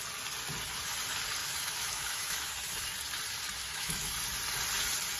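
Sliced chicken and onions sizzling steadily in hot oil in a wok, stirred with a silicone spatula.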